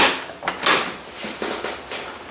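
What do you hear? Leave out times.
Electric blade grinder chopping chunks of raw coconut meat into grated coconut. It is pulsed in four short bursts.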